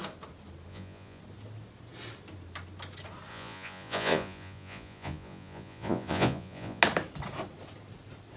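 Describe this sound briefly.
Plastic DVD case being handled.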